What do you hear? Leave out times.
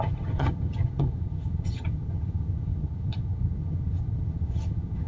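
Cardboard box and foam insert handled by gloved hands: scattered clicks and knocks.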